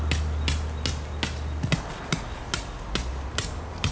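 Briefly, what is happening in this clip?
Tent pegs being hammered into the ground.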